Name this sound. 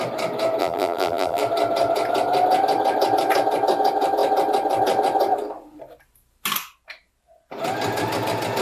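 sewing machine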